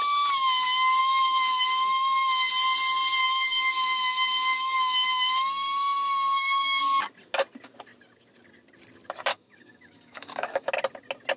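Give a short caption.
Corded orbital sander running on pallet wood with a steady high-pitched whine whose pitch dips and wavers slightly as it is worked.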